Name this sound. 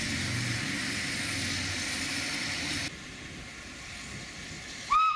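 steam locomotive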